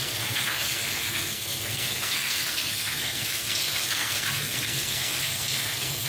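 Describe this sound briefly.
Steady rain falling.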